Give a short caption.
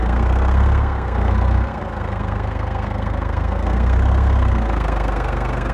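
A motor running steadily with a low, engine-like rumble and some rising and falling whine as it works.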